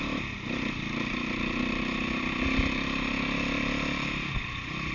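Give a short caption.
SWM 300RS single-cylinder four-stroke dirt bike engine running at low trail speed, picking up revs now and then, with knocks and clatter from the bike jolting over rough ground.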